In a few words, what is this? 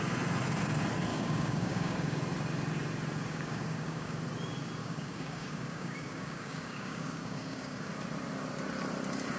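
ambient noise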